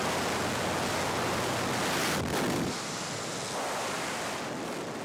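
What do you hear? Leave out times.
Steady rush of wind over a helmet camera's microphone at a skydiving plane's open jump door.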